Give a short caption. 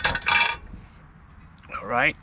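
A steel U-bolt clinking and scraping against a galvanized steel winch-seat plate and trailer tongue as it is worked through the bolt holes.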